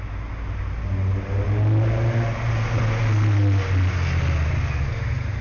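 A motor vehicle driving past close by. Its engine rumble swells to a peak about one and a half to three and a half seconds in, then eases off.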